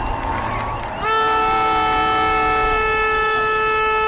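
A loud, steady horn blast held for about three and a half seconds, starting about a second in, over the noise of a large outdoor crowd.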